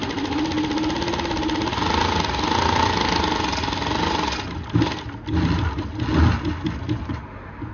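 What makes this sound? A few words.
sewing machine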